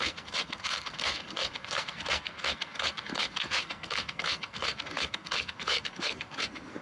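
A bushcraft knife blade scraping birch bark in quick short strokes, about four or five a second, stopping about six and a half seconds in. The bark is being scraped into fine tinder for lighting a fire.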